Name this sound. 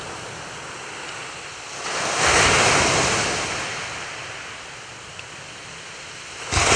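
ocean waves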